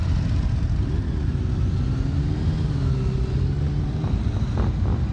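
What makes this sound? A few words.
motorcycle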